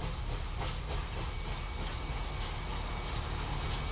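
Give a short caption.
Baldwin 2-8-2 steam locomotive moving slowly, with hissing steam over a rapid, even clatter.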